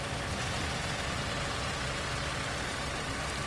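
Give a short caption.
A van's engine idling close by.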